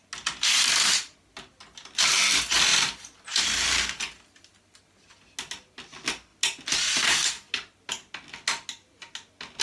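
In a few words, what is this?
cordless drill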